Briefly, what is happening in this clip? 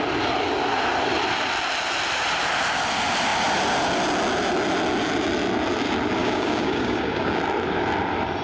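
F-35A Lightning II's Pratt & Whitney F135 turbofan running at takeoff power: a loud, continuous jet roar as the fighter lifts off the runway.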